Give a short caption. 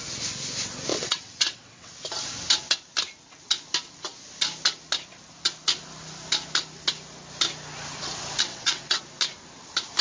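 A metal spatula scraping and clanking against a steel wok in fast, irregular strokes during stir-frying, over the sizzle of the frying food.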